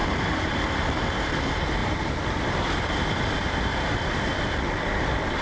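Steady wind and road noise from a Lifan KPR 165 motorcycle cruising on a highway at about 55–70 km/h, with the engine's even drone underneath.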